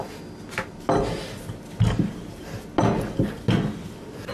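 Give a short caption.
Wooden rolling pin rolling out soft yeast dough on a silicone mat.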